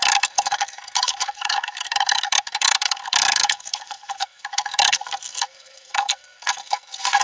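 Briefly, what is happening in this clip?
Rubber mallet striking a wooden pallet to knock its slats loose: many quick, irregular knocks one after another.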